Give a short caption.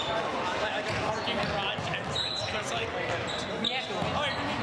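Indoor team handball play on a hardwood gym floor: players calling out over each other, unclear and echoing in the large hall, with a handball bouncing on the floor and sneakers squeaking.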